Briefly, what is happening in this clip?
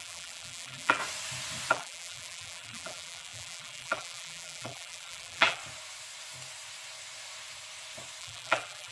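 Minced beef with garlic and onion frying in oil in a non-stick wok.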